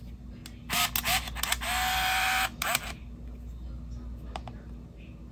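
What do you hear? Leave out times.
Olympus mju-II compact film camera's built-in motor whirring: a few short whirs with a rising whine.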